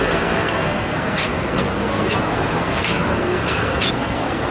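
Steady street noise, broken by four short, sharp metallic clinks of a cook's utensil at a street-side dosa griddle.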